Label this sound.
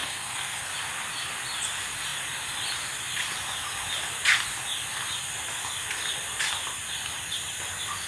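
chicks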